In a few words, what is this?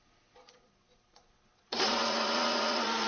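press pump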